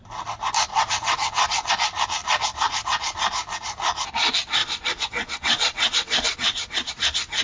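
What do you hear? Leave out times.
Rapid back-and-forth scraping of a wooden stick over the stamped steel handle of a hoof knife, coming in runs with short gaps.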